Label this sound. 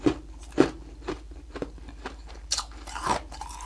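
ice chewing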